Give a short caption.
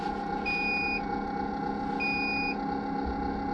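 Ignition keys jangle and click as the key is turned to the on position with the engine left off.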